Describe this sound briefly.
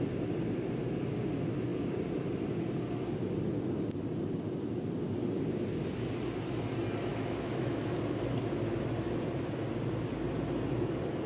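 Steady roar of tunnel car wash machinery heard from inside the car.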